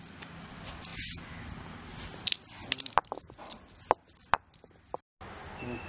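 Green cardamom pods being crushed with a stone roller on a flat grinding stone (ammikkal): scraping, then a run of sharp stone-on-stone knocks. In the last second a steady hiss of oil frying follows.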